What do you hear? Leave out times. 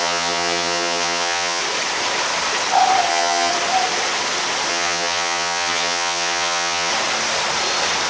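Steady rushing of running water, like a stream.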